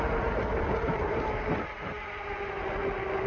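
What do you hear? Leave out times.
Electric hub-motor whine from a dual-motor e-bike, slowly falling in pitch as the bike loses speed, over a steady rumble of wind and tyres on the road.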